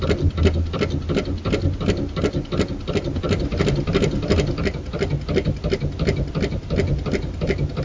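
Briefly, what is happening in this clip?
Small beam-type Stirling hot air engine running steadily.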